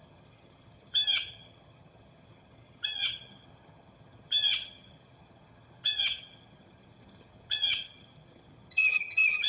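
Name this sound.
blue jay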